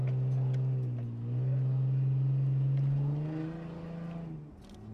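Engine-like drone for toy vehicles driving into the toy bus, held on one low pitch with a short dip about one and a half seconds in, a small step up in pitch later, and a drop-off near the end.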